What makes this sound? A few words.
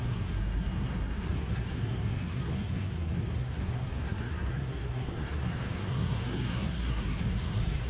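kitten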